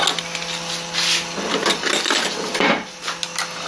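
Scattered small metallic clicks and taps of hands working at a homemade metal lathe, with one sharp click a little before three seconds in. A faint steady hum runs under the first half.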